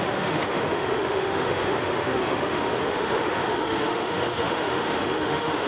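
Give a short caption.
Truck-mounted borewell drilling rig running, its engine and air compressor giving a steady loud drone.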